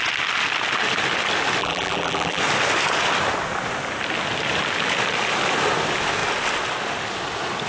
Sentier du littoral par Ault, Bd Circulaire, Ault, France - Ault
Ault (Département de la Somme)
Ambiance au flanc des falaises